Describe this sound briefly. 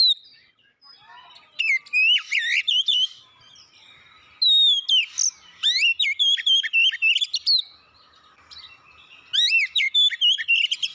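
Oriental magpie-robin singing.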